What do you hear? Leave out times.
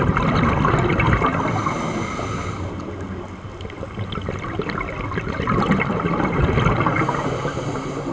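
Scuba diver's regulator breathing heard underwater.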